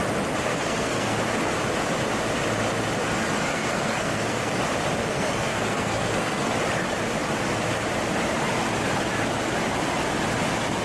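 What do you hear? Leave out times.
Shallow creek water rushing steadily over rock ledges and riffles.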